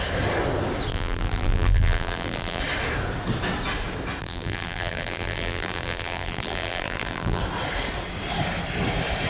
Halenfeld, Buchet, Deutschland - Kuhstall 3 / Cowshed 3
Eine Kuh säuft aus dem Wasserspender, Fressgitter klappern, Schwalben zwitschern.
A cow is drinking from the water dispenser, feed fences rattle, chirping swallows.
Buchet, Germany, Germany, 6 July, 13:20